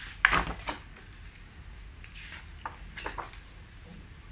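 Pages of a hardcover picture book being turned by hand: a paper swish with a light slap about half a second in, then a few softer paper rustles.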